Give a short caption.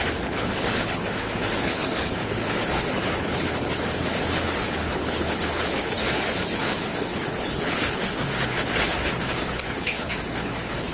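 Tamarins chirping.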